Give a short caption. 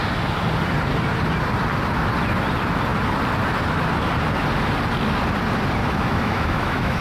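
Steady outdoor background noise with a low hum of distant traffic, and a few brief bird chirps.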